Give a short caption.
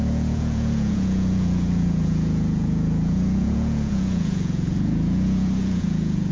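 ATV engine running while the quad drives through a water-filled mud rut.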